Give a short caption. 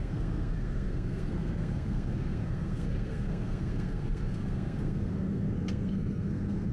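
Steady low rumble of an airliner cabin in flight, the engine and airflow noise heard from a seat inside a Boeing 787-9.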